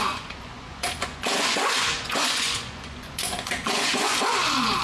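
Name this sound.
impact wrench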